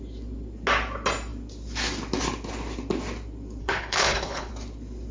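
Kitchen utensils clinking and tapping: a metal tablespoon knocking against a bowl and spice containers as a tablespoon of seasoning goes onto raw chicken wings, in several light, scattered clinks, the loudest about three and a half seconds in.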